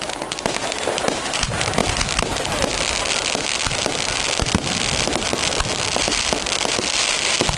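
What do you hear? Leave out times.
Fireworks going off: a dense run of sharp pops and crackles over a steady hiss, with the odd deeper bang.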